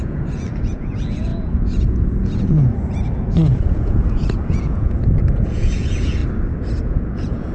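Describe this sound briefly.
Birds calling.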